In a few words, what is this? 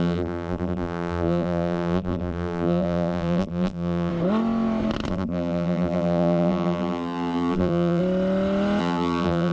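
car engine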